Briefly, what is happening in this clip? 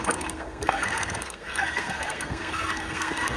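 Spinning reel cranked steadily while a hooked fish is reeled in: a faint whir with small clicks, over a faint steady hum.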